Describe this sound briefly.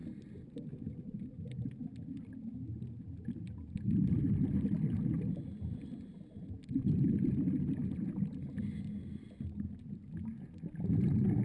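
Heard underwater.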